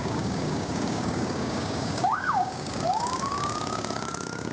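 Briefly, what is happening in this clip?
Harley-Davidson motorcycles running past in a slow parade, a steady rumble of engines.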